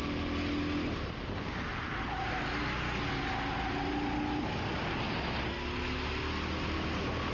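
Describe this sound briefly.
Rimo EVO6 kart's Honda GX270 single-cylinder four-stroke engine running hard, heard from on board.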